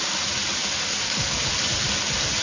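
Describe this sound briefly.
Smoked pork belly cubes frying with a steady sizzle in an enamelled cast-iron casserole as they start to brown and render their fat.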